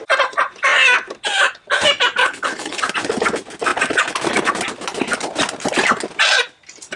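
Cornish Cross broiler chickens being handled, with wings flapping in a rapid flurry of beats from about two seconds in until near the end, and some squawks.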